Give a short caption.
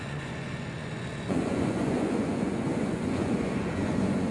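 A 4-wheeler (ATV) engine running steadily while riding a dirt track.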